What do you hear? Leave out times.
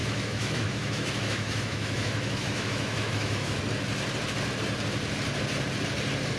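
Aquarium aeration: an air pump's steady low hum under the continuous hiss and fizz of a dense stream of air bubbles rising through the tank.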